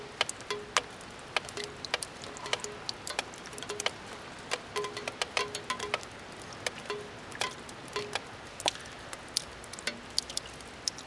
Herserange, France - Rain symphony - VI - Andante
This is a one hour sound of the rain onto the gigantic roofs of an abandoned factory. This warehouse is the Herserange wire drawing plant, located in Lorraine, France. It has been in a state of abandonment for 20 years. In 1965, Longwy area was the lifeblood of 26,000 steelmakers. Today, absolutely everything is dead. Areas are devastated, gloomy and morbid.
Fortunately, I had the opportunity to make a poetic visit, since I had the rare and precious opportunity to record the rain in all its forms. The gigantic hangar offers a very large subject, with many roof waterproofing defects.
I made two albums of this place : a one-hour continuity of rain sound (the concerto) and a one-hour compilation of various rain sounds (the symphony). Here is the sound of the symphony.
VI - Andante